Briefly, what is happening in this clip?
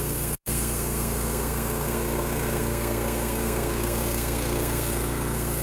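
Small gasoline engine of a belt-driven pressure washer running steadily under load while a rotary surface cleaner is worked over concrete; the pump holds pressure without starving for water. The sound drops out completely for a moment several times.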